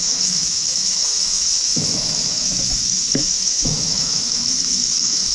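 Water sloshing from paddle strokes about every two seconds, over a steady high hiss, with one sharp click about halfway through.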